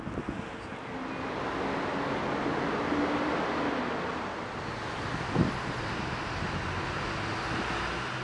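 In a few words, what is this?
traffic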